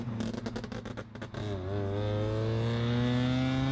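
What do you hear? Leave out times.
A string of sports and tuned cars driving past one after another, their engines revving and accelerating hard through the gears, with engine notes rising and falling.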